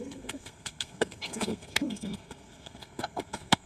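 A dove cooing a couple of low phrases in the first half, among irregular sharp clicks and snaps.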